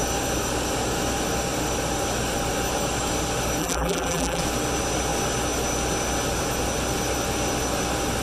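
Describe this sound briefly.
Diesel trailer generator and a 12-ton Trane package HVAC unit running under cooling load, with compressor, condenser fan and blower on: a steady loud machine drone with air rushing from the supply duct.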